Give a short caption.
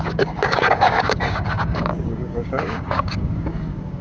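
Engine of an aerial work platform running steadily with a low hum while the bucket is moved.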